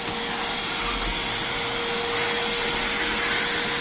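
Shop vac running steadily through its hose, the motor holding one constant whine.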